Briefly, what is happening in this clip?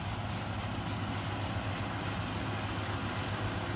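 John Deere 4630's turbocharged six-cylinder diesel engine running steadily under load with a deep hum.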